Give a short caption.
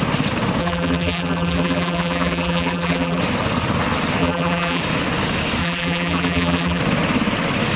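UH-60 Black Hawk helicopter running on the ground with its main and tail rotors turning: a loud, steady mix of twin turboshaft engine whine and rotor noise.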